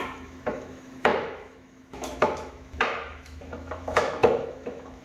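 Screwdrivers being dropped one after another into the drilled holes of a wooden screwdriver rack, each landing with a sharp wooden knock that rings briefly: about nine knocks at an uneven pace.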